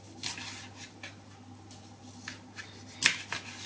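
Kitchen knife slicing a tomato on a plastic cutting board: several short cutting strokes, the loudest about three seconds in.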